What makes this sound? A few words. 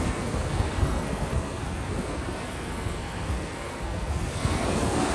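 ocean waves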